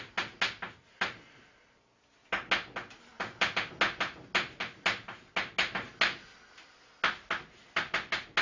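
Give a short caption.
Chalk writing on a chalkboard: quick taps and short scrapes of the chalk stroke by stroke, in three runs with brief pauses between.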